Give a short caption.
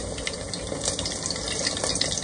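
Tempura frying in deep oil at about 180 °C: a steady sizzle dotted with many small crackles.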